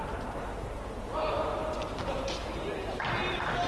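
Badminton rally in an indoor arena: a few sharp racket-on-shuttlecock hits, with voices from the hall rising twice, the louder near the end.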